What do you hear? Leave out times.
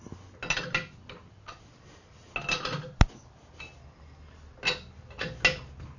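Steel chuck key clinking and knocking in the jaws of a lathe's four-jaw chuck as the jaws are adjusted one by one to true up a bronze bearing against an indicator.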